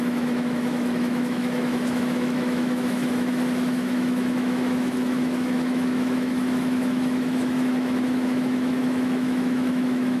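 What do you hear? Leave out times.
Volvo B10BLE bus's rear-mounted six-cylinder diesel engine, heard from inside the cabin. It runs loudly and steadily, a strong even drone that holds the same pitch throughout.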